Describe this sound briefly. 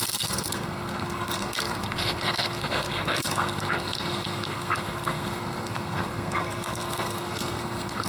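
Mostly quiet, with a small dog snapping and biting at a lawn sprinkler's water jet.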